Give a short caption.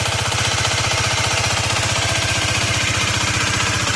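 Aprilia RS4 125's single-cylinder four-stroke engine idling steadily.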